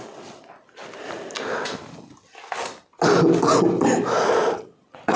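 A man coughing hard in two bouts, the first about two and a half seconds in with several quick coughs and the second shorter, near the end.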